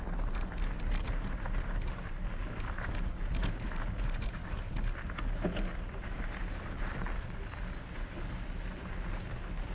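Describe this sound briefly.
Mountain bike rolling over loose gravel and dirt: a steady rumble of the tyres with wind noise on the microphone.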